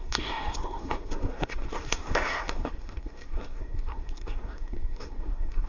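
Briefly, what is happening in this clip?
Close-miked eating of malatang: wet chewing and mouth clicks, broken by a few louder drawn-out slurps of noodles and broth.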